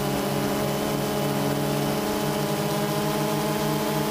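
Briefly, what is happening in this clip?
DJI Phantom 2 quadcopter's motors and propellers buzzing steadily in flight, as heard from its onboard GoPro, the pitch wavering slightly as the motors adjust speed.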